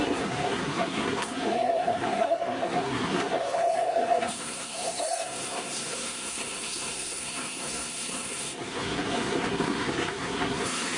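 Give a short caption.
Cab of Tweetsie Railroad No. 12, a narrow-gauge 4-6-0 steam locomotive, on the move.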